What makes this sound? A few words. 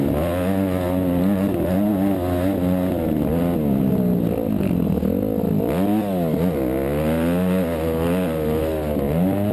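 dirt bike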